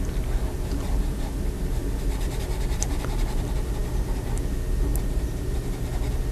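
Soft scratching of a water brush pen's nylon bristles stroking across paper, wetting watercolour pencil to paint it in, over a low steady hum.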